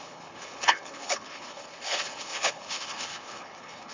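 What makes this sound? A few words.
masking tape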